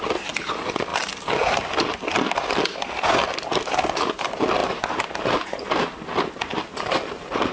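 Close-miked chewing of frozen foam ice and shaved ice: a dense, irregular run of crisp crunches, two eaters' mouth sounds layered together.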